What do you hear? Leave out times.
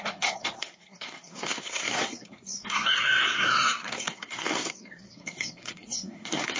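Plastic bags crinkling and rustling in irregular bursts, with styrofoam packing beads shifting and clicking in a cardboard box as the bags are pulled out of them.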